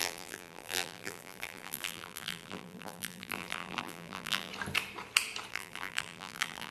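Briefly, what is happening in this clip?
Close-up eating sounds of a man with a mouthful of fried pork liver.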